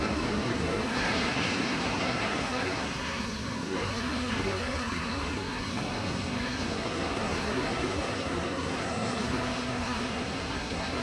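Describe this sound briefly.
Electric motor and geared drivetrain of an RC rock crawler running as it crawls over rubble and dry stalks, picked up by the camera mounted on the car itself: a steady hum under a noisy whir, with faint wavering whines as the throttle changes.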